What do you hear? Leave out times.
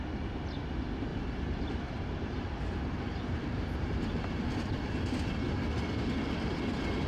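Passenger coaches of an Italian night train rolling along a station platform, with a steady rumble of wheels on rail and occasional clicks.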